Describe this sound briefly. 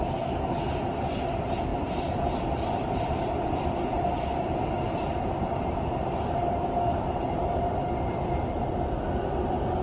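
Dubai Metro train running between stations, heard from inside the carriage: a steady rumble with a droning tone.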